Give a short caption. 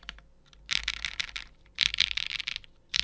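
Typing on an ai03 Vega custom mechanical keyboard with lubed milky-top Creameron switches, a POM plate and GMK keycaps: a fast, dense stream of keystroke clacks.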